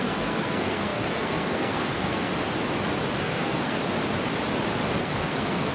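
Steady, even hiss of room tone, with no other sound standing out.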